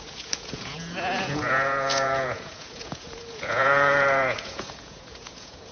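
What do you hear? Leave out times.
Sheep bleating repeatedly.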